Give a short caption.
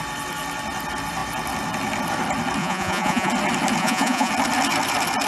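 A twist drill running in a machine spindle and cutting dry into a metal block, with a steady motor and drive hum under the rough grinding of the cut.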